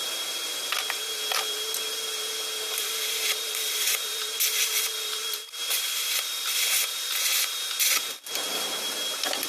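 TIG welder tack-welding a bolt onto a steel rod: sharp clicks as the arc is struck about half a second in, a faint steady hum, then patches of hiss and crackle from the arc. The sound drops out briefly twice in the second half.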